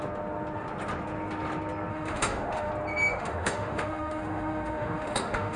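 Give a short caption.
Metal roller shutter running down over a shop front, a steady hum under scattered rattles and clicks from the slats.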